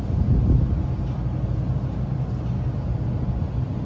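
Steady low rumble of store background noise, with a louder bump a little under a second in.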